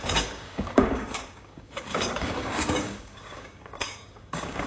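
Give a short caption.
Hozelock hose reel's hard plastic parts being taken out of a cardboard box and set down: irregular knocks, clatters and rustling as the pieces bump against each other and the box.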